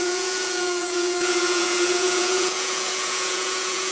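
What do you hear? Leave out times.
Electric circular saw running steadily as it cuts lengthwise along a heavy wooden beam: a constant motor whine that sags slightly in pitch now and then under the load, over a steady hiss of sawing.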